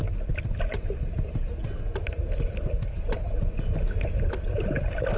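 Sperm whales clicking underwater: irregular sharp clicks, several a second, over a steady low rumble of water. Near the end a louder wavering tone comes in.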